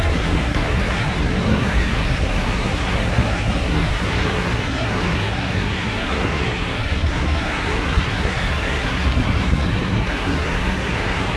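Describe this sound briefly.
Heavy wind buffeting on an action camera's built-in microphone on a moving motorcycle, a steady low rumble, with the 1997 Honda VFR750F's V4 engine running faintly underneath.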